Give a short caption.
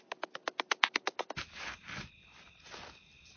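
Hands scraping and striking dry, loose soil while hollowing out a small earthen stove pit, with runs of rapid, even ticking.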